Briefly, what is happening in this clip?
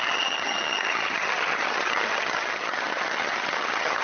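A large audience applauding in a sustained, even round of clapping that carries on without a break.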